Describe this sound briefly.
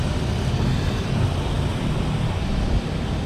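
Steady wind rumble on a GoPro's microphone while riding a bicycle, with road traffic noise from the city street around it.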